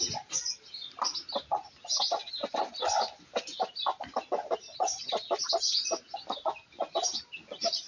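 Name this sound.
chicken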